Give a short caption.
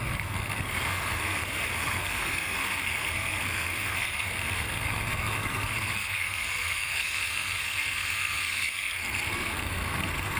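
Freefall wind rushing over a helmet-mounted GoPro camera.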